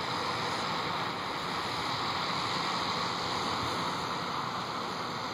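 Steady rushing noise of a vehicle driving, heard from inside the cab.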